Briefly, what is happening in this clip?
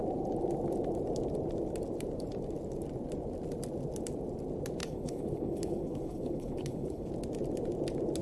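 Wood fire crackling in a fireplace.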